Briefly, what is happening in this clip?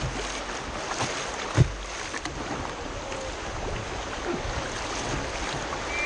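Rushing whitewater around a kayak running a rapid: a steady hiss and rush of moving water, with a few sharp knocks and splashes scattered through it.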